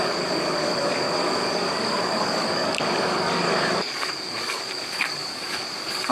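Crickets chirping in a steady, high, evenly pulsing trill. Under it, a low murmur cuts off about halfway through. A sharp click comes about two and a half seconds in, and two short pitched sounds come near the end.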